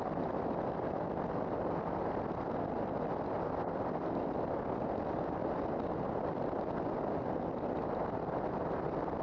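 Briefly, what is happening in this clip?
Steady wind rush on a helmet-mounted microphone at road speed, with the 2007 Triumph America's 865 cc parallel-twin engine humming faintly underneath at a constant pitch.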